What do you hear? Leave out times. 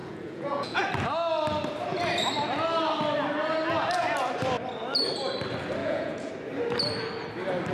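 A basketball being dribbled on a hardwood gym floor, with sneakers squeaking sharply a few times as players cut and change direction.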